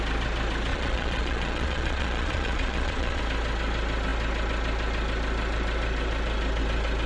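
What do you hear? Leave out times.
An engine running steadily, with a strong low hum and no change in speed.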